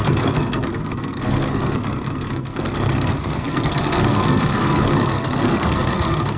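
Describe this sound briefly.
Chairlift running, heard from a moving chair: a steady mechanical rumble with a light rattle from the moving haul rope and chair.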